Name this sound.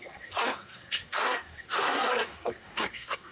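tile scraping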